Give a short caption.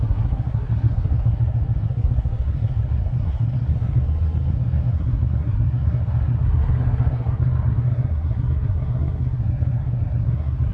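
1985 Honda VT250F Integra's V-twin engine running steadily at a low, even pitch, without revving.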